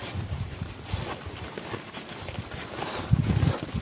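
Canvas tent door flap and its cord ties being handled and tugged: irregular soft rustles and dull thumps, louder near the end.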